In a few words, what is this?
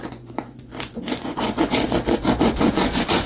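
knife cutting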